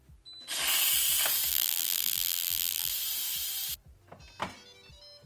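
Instant Pot Duo pressure cooker's steam release valve venting in a loud, steady hiss for about three seconds, cut off abruptly: pressure being let out after a pressure-cook cycle so the lid can be opened.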